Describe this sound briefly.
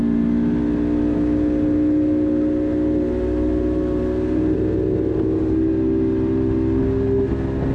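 Outboard motor of a flats skiff running at speed, with a steady rush of wind and water beneath its tone, which shifts pitch several times.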